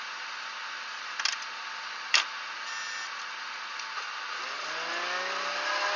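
Diesel engine of a JR Central KiHa 85 railcar revving up as the train pulls away, heard from the front of the train. Its pitch rises from about halfway through and then levels off. Before that there is a steady hiss with a couple of clicks and a brief high beep.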